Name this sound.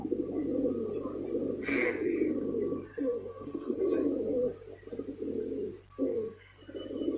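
pigeon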